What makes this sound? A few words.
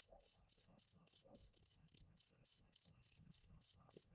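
cricket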